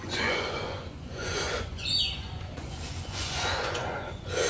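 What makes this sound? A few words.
breathing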